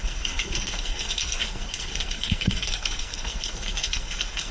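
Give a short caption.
Underwater ambience heard through an action camera's housing: a constant fine crackle of clicks over a low rumble.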